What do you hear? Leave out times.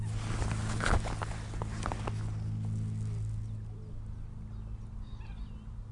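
Spinning rod and reel being fished with a lure.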